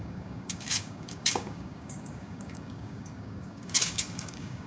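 Aluminium foil lining a baking tray crinkling briefly a few times as wet fish fillets are pressed onto it by hand, the loudest crinkle about four seconds in.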